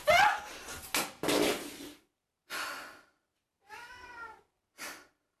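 A pop-up toaster springs up with a sudden clack, and a woman screams in fright with a falling cry, then gasps for breath and lets out a short whimper about three and a half seconds in.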